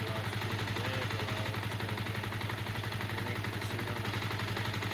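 Yamaha Vixion motorcycle's single-cylinder four-stroke engine idling steadily with an even, rapid pulsing beat. This is the engine noise ("brisik", noisy) that the owner is complaining about.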